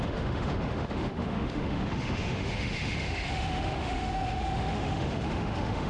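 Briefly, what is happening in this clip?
CRG racing kart's engine under power, heard onboard: its pitch climbs slowly along each straight and falls away into the corners, several times over, with a heavy rush of wind and road noise underneath.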